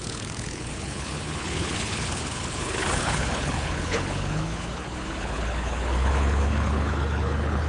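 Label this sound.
vehicle engine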